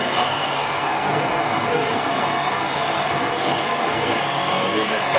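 Electric heat gun running steadily, its fan blowing hot air onto a cracked phone screen to loosen the glass for removal.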